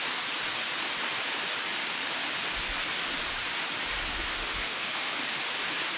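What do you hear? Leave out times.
Waterfall: a steady, even rush of falling water, unchanging in level.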